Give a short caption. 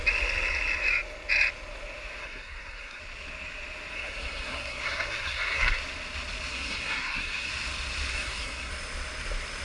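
Wind buffeting an action camera's microphone on a fast downhill skate run, over the steady rush of skate wheels rolling on asphalt. A few brief higher-pitched stretches come through.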